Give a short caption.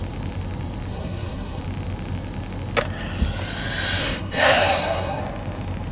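Steady low hum inside a car.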